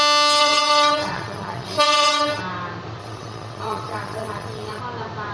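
Diesel locomotive horn sounding a long blast that ends about a second in, then a short second blast, over the idling engine: the signal that the express is about to depart.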